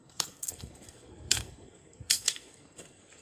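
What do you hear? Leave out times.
Open wood fire under a cooking pot crackling, with about seven sharp pops at uneven intervals.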